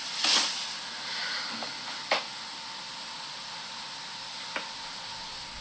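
Top-loading washing machine at the end of its cycle, the tub coasting slowly to a stop with a steady hiss. A few sharp clicks come through, one near the start and two more later on.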